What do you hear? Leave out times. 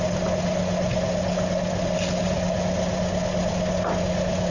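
A steady, low engine-like drone, as of an engine idling.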